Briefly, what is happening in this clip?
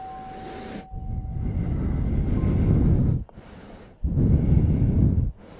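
A video doorbell pressed.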